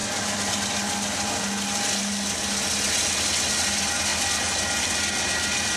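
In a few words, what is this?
freight train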